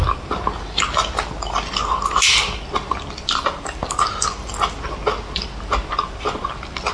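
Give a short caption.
Close-miked chewing of stewed goat head meat, eaten with the fingers: wet mouth noises with many sharp smacks and clicks.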